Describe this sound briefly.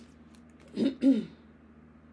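Scissors snipping through laminated card stock, a scattering of sharp snips and clicks.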